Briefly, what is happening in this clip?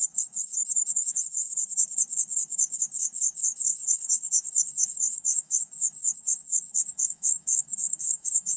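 Songbird nestlings begging at the nest.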